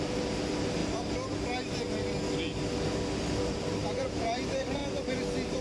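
Portable dust collector's electric motor and blower running with a steady hum, with several steady tones held throughout, under background chatter of voices.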